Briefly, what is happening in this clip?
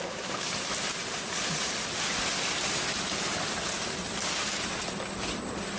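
Swarm of giant honeybees buzzing loudly around their disturbed hive.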